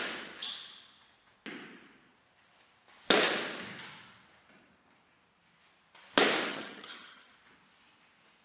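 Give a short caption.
Softball bat hitting front-toss pitches.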